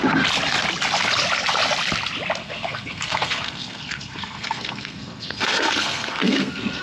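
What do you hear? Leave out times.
Water splashing in irregular bursts as a hooked fish thrashes at the surface of the pond while it is being landed.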